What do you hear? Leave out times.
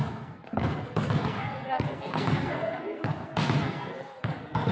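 Volleyballs being struck and bouncing off a sports-hall floor in many irregular sharp knocks, mixed with players' voices, ringing in a large hall.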